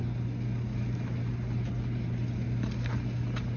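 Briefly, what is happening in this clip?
Steady low mechanical hum that holds one pitch throughout, with a few faint short clicks scattered through it.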